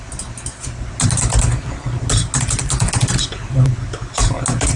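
Typing on a computer keyboard: three quick runs of keystrokes, with short pauses between them, as a folder path is typed in.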